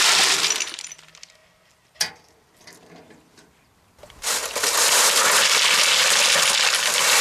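Cobbles tipped out of a wheelbarrow, pouring and clattering onto the pond edge: one load finishing about half a second in, then a second, longer pour from about four and a half seconds in until near the end.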